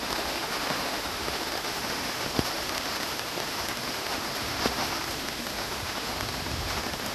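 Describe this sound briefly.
Rain falling steadily on trees and undergrowth, an even hiss with scattered close drops ticking.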